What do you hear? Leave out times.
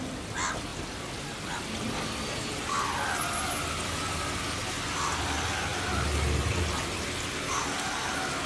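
Steady rush of water falling down a water wall into a shallow pool at its base.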